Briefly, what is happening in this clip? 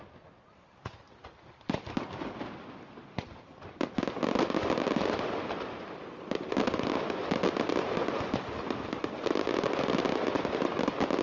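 Scarsella Fireworks display shells bursting overhead.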